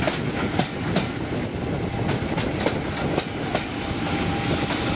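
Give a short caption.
Two Class 50 diesel locomotives, each with an English Electric 16CSVT engine, hauling a train, heard close alongside from the train: a steady engine drone with a thin steady whine, the sound that gives the class its "Hoover" nickname, over wheels clicking on the rail joints.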